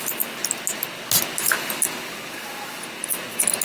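A few scattered clicks of computer keys and mouse buttons, the sharpest about a second and a quarter in, over faint room hiss.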